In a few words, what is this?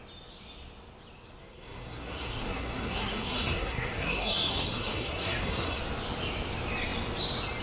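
birds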